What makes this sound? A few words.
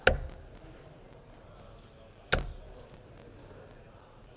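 darts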